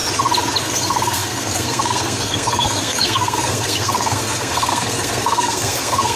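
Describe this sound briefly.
Taiwan barbet calling.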